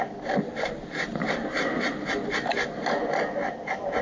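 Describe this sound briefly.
Silencer being screwed by hand onto an airsoft carbine's threaded barrel: quiet rubbing with many irregular small clicks as it is turned.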